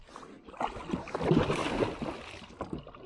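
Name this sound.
fish splashing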